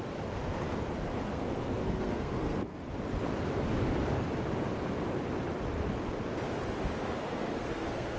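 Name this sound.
ocean waves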